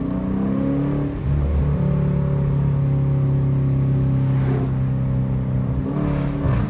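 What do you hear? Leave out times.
Dodge Challenger R/T's 5.7-litre Hemi V8 heard from inside the cabin, under acceleration. Its pitch rises and drops several times as it changes gear.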